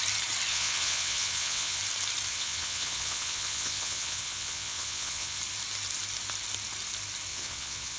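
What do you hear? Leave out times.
Masala-coated fish steaks sizzling in hot coconut oil in a flat pan as they are shallow-fried.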